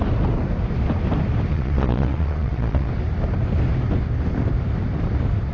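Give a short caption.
Loud wind buffeting the microphone of a camera on a bicycle descending a highway hill at high speed: a steady low rumble that flutters in gusts.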